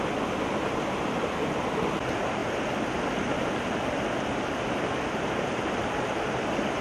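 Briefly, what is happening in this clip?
Rocky mountain stream rushing over stones.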